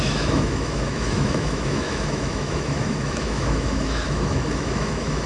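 Steady rushing of wind on the microphone outdoors, with a faint low hum underneath.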